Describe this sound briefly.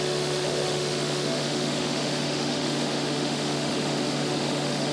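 Mooney 201's four-cylinder Lycoming engine and propeller running steadily at cruise power (about 55%), heard inside the cabin as a constant low drone under a loud rushing hiss of airflow.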